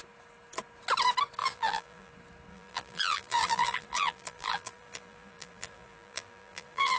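A knife cutting raw plantain on a plastic cutting board. The blade squeaks through the firm, starchy flesh in three groups of short strokes, with single sharp clicks of the blade meeting the board in between.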